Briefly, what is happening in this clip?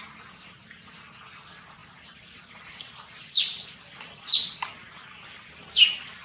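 Birds chirping in the forest: about ten short, high-pitched chirps, each falling quickly in pitch, scattered irregularly over a faint steady background.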